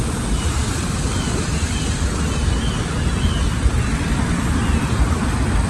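Steady low rumble of wind on the microphone, with a bird giving short, faint chirps several times.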